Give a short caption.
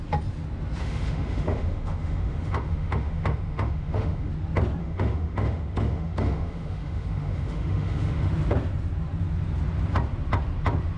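Cleaver chopping pork on a chopping block: quick strokes in runs, with short pauses between them, over a steady low rumble.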